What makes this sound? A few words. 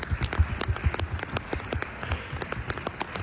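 applause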